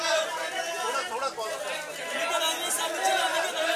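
Many people talking over one another, a dense chatter of voices with no single voice clear.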